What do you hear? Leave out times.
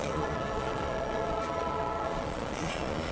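Empty freight hopper cars rolling past with steady wheel-on-rail noise and clatter, while a train horn sounds a chord of several steady notes in two long blasts.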